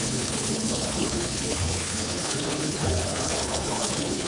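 Open flame burning on a foil-covered tabletop grill tray: a steady sizzling hiss with many fine crackles.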